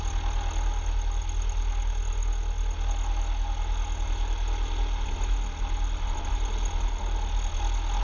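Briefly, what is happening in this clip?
Diamond DA-40 light plane's piston engine and propeller running steadily at low taxi power, heard from under the wing with a heavy low rumble.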